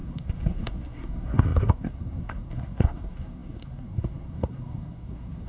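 Wood fire crackling in a fireplace: irregular sharp pops and snaps from the burning logs over a steady low rumble, with a burst of pops about one and a half to two seconds in and a single loud pop at about three seconds.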